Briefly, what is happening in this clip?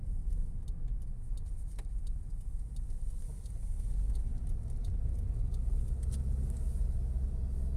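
A car driving on snow-packed roads, heard from inside the car.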